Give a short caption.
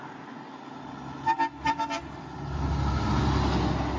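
Heavy trucks passing close by, each a swelling rush of engine and tyre noise, with air-horn toots.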